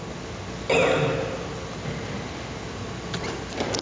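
A woman clearing her throat once, about a second in, close to her headset microphone.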